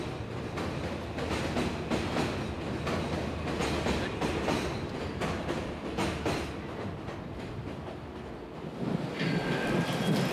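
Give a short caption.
Elevated subway train running past on its steel structure, its wheels clattering in irregular clicks over the rail joints above a steady rumble.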